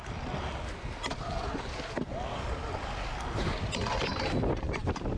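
Stunt scooter rolling across a concrete skatepark, heard from a handlebar-mounted camera: a steady low rumble of the wheels on concrete, with several sharp clacks spread through.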